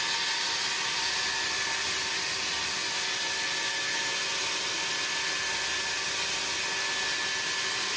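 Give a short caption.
Band sawmill running steadily, a continuous machine sound that holds an even level with no cut-in or change.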